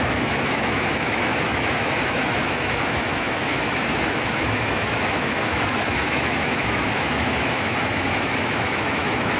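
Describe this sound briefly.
Heavy tropical downpour falling steadily, a dense even hiss that holds without a break.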